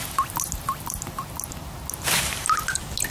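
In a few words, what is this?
clicks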